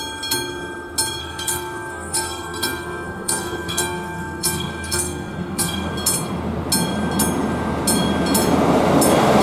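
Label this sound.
crossing bell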